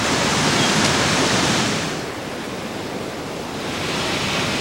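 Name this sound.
outdoor ambience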